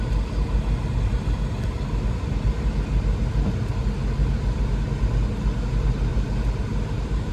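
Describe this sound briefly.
Steady low rumble of a taxi driving through town, heard from inside the cabin.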